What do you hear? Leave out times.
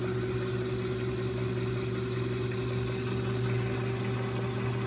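2012 LG top-load washer spinning up, with a motor whine that slowly rises in pitch as the drum gathers speed over a steady hum.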